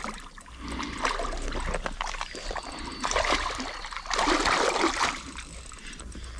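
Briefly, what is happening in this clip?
A hooked fish splashing and thrashing at the surface of shallow water as it is played on a fishing rod.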